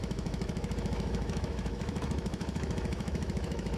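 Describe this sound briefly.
Small petrol boat engine running steadily under way, a fast, even pulsing hum.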